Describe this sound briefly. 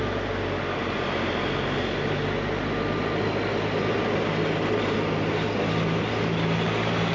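Cat C15 diesel engine of a Peterbilt 379 dump truck running steadily, its low drone shifting in pitch now and then.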